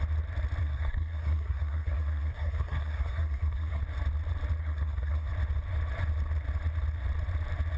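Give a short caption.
Wind buffeting the microphone of a handlebar-mounted camera on a road bike descending at high speed: a steady, loud, deep rumble of rushing air that never lets up.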